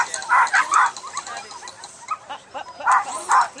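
A dog barking: four quick barks in the first second, then two more about three seconds in.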